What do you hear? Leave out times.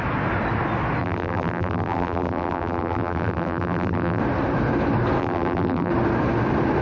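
Class 08 diesel shunter's English Electric six-cylinder engine running as the locomotive approaches, growing steadily louder.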